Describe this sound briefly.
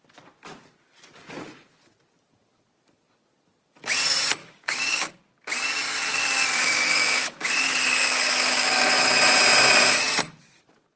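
Cordless drill boring angled holes through a marine plywood boat bottom into the transom, its motor whining in a few short trigger bursts.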